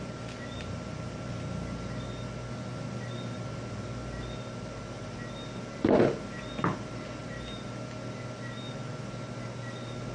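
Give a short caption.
Hand tools being picked up and set down on a workbench.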